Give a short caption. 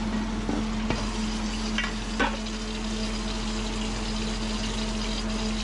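Meat and shrimp sizzling in a pan while being stirred.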